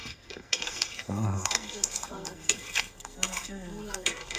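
Cutlery clinking and scraping on ceramic bowls and plates as people eat, a scattered run of short sharp clicks, with low voices talking briefly between them.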